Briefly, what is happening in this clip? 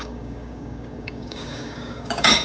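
Clinks and knocks of cups, metal pitcher and espresso tools being handled at an espresso machine.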